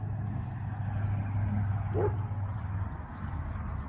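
A dog barks once, briefly, about one and a half seconds in, over steady traffic noise with a low hum that fades about two and a half seconds in.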